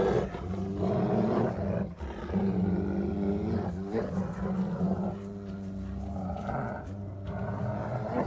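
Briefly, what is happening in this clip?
German Shepherds growling in play while tugging on a rope toy: long, low growls one after another, broken by short pauses.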